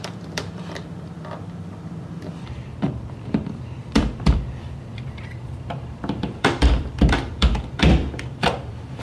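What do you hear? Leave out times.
Hand screwdriver turning the small screws of a plastic phone-jack wall plate: irregular light clicks and scrapes of metal on plastic.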